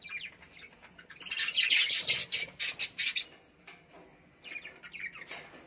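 Budgerigars chirping and chattering: a dense burst of high chirps from about one and a half seconds in, lasting about two seconds, then scattered chirps near the end.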